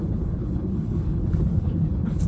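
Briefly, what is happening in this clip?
Steady low rumble of a moving car heard from inside the cabin: engine and road noise while driving.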